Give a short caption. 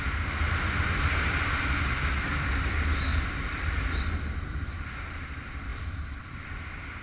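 Honda CBR919RR inline-four sport bike running at track speed, its engine under heavy wind rush on the rider-mounted camera.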